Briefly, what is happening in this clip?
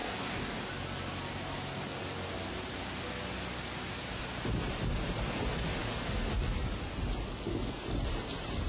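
Rain falling steadily in a nature-sound recording.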